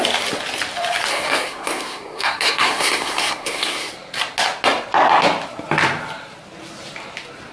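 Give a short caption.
Dry cornmeal being mixed by hand with seasoning and salt in a bowl: irregular rustling, scraping and light knocks.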